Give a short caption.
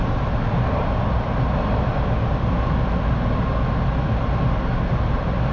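TTC subway train running steadily between stations: a constant low rumble with wheel-on-rail noise and faint steady tones, heard from inside the car.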